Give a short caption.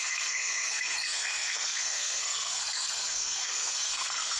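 Insects chirping.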